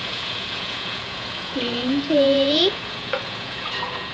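Water poured into a hot aluminium pot of toasted rice and peas, sizzling steadily as it meets the hot pot: the water being added to cook pulao. A short voice is heard briefly about two seconds in.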